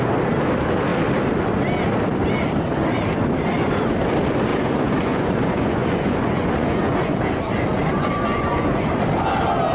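Steady crowd noise from spectators: many voices mixing into a dense murmur, with wind noise on the microphone.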